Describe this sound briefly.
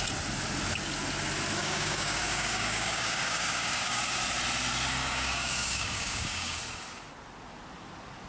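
Double-decker bus passing close by on the guided busway.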